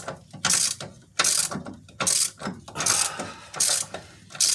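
Socket ratchet with a 15 mm deep-well socket clicking on each back-swing as a motor mount bolt is run down into a nut in the frame, about six strokes with a burst of clicks roughly every three-quarters of a second.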